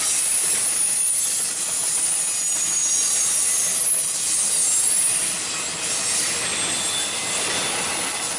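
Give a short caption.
CSX double-stack intermodal freight cars rolling past close by: a steady rumble and clatter of wheels over the rail joints.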